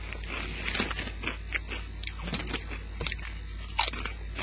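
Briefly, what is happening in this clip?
A person biting and chewing Doritos tortilla chips close to the microphone.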